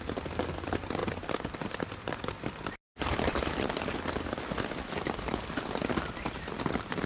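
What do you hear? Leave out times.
Rain falling on a tarp overhead, a dense stream of small drop hits.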